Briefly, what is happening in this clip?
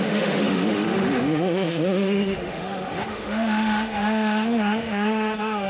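A pack of youth motocross bikes with small two-stroke engines running hard together in a loud, dense blare.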